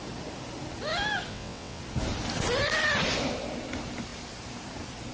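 Week-old ragdoll kittens mewing faintly: three short, high, arching mews spaced about two seconds apart. Two sharp clicks come just before the middle mew.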